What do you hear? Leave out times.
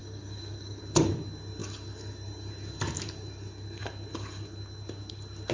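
Raw chicken pieces set by hand one at a time into oil in an aluminium karahi: about five soft, wet plops.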